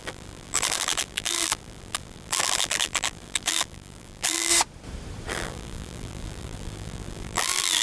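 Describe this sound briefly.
Cordless drill driving a 6-32 tap into a small aluminium part.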